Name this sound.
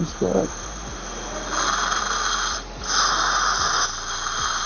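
dental drill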